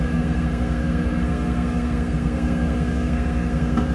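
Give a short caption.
Steady electrical hum made of several constant tones over a low rumble, holding unchanged.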